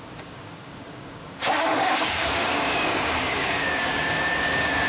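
Truck engine starting about one and a half seconds in: it catches at once and settles into a steady idle, starting readily with its battery connections freshly cleaned. A whine runs over the idle and slowly falls in pitch, which the owner takes for the alternator charging under load.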